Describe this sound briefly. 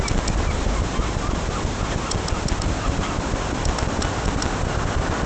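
Wind rumbling on the camera's microphone.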